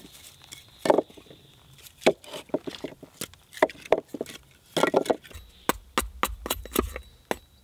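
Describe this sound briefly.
Tool blows on wood: a few irregular heavy strikes.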